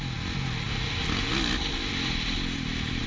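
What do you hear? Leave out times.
Yamaha motocross bike's engine revving hard through the gears, its pitch climbing and falling again and again, with several sudden drops as the throttle is shut off.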